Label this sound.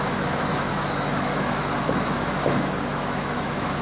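room noise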